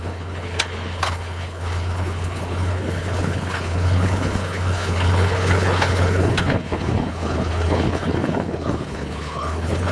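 Bobcat 743 skid steer's engine running steadily under load as its root-digger bucket digs into a small tree's roots, louder through the middle, with scattered sharp knocks and a faint whine that rises and falls.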